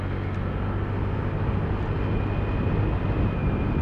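Motorcycle engine running steadily while riding, with wind and road noise.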